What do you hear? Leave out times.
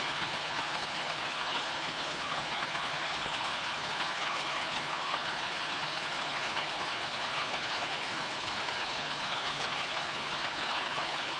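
Steady, even machinery noise with a low diesel engine hum underneath, from a Mack LE garbage truck running its hydraulics to tip up its Labrie split body and dump the load.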